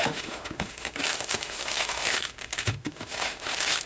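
Foil trading-card packs crinkling and rustling as they are handled and pulled out of a cardboard Bowman Draft Jumbo hobby box, with small scrapes and taps of cardboard.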